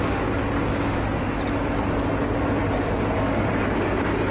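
Airbus A350-900 airliner on final approach, its Rolls-Royce Trent XWB jet engines heard as a steady rushing drone.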